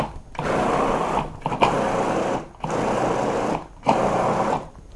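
Food processor pulsed about four times, each burst of the motor lasting about a second with short breaks between, chopping and mixing a plant-based burger mixture of mushrooms, walnuts and brown rice.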